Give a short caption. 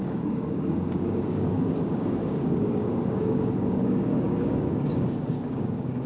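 Mid-size route bus heard from inside the cabin: engine and road noise as the bus drives, the engine note rising and falling as it accelerates through the gears.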